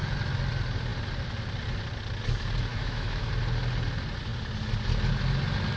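Diesel engines of a six-wheel dump truck bogged in mud and a farm tractor working to free it, running steadily with a low hum; a slightly higher engine note joins about two-thirds of the way in.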